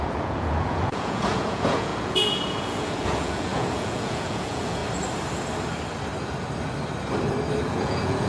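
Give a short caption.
Vintage Milan tram of the Ventotto type approaching and passing on its rails.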